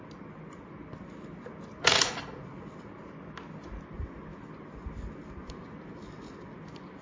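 Hands working the opened plastic casing of a JBL Go portable speaker: faint clicks and rubbing, one short loud scrape about one and a half seconds in as a part is pulled free, and a few dull bumps of handling a couple of seconds later.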